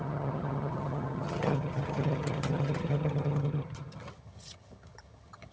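Cabin noise of a Kia Stonic CRDi diesel braking hard from 100 km/h to a standstill. Steady road and engine rumble, with a low hum growing stronger in the middle, falls away about three and a half seconds in as the car comes to a stop.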